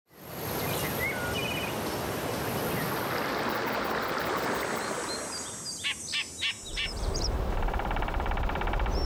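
Woodland ambience: a steady outdoor hiss with birds chirping. A loud series of five evenly spaced bird call notes comes about five and a half seconds in, followed by a quick rattling sound and a low rumble under it.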